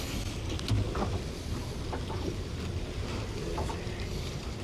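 A muskie being handled on a measuring bump board on a boat deck: one sharp knock about half a second in and a smaller one near the end, against steady wind noise on the microphone.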